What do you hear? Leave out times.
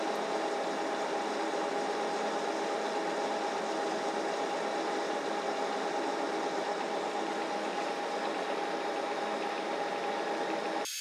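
Metal lathe running while an insert tool turns a small steel pin, a steady machine drone with steady tones.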